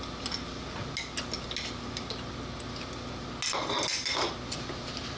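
Wooden chopsticks clicking and scraping against a ceramic rice bowl: a few light taps at first, then a busier run of clicks about three and a half seconds in.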